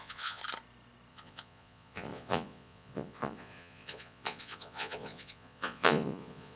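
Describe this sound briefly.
Irregular clicks, clinks and knocks of metal parts being handled as a Hydro-Gear hydraulic pump's piston cylinder block is worked onto its splined shaft and the aluminium housing is turned over on a metal bench. Several louder knocks stand out.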